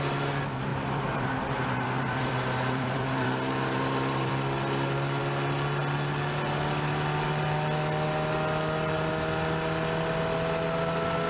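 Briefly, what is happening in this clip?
Open-wheel race car's engine heard from the cockpit, climbing slowly in pitch as it accelerates.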